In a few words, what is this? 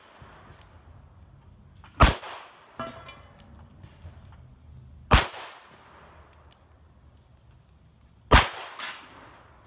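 revolver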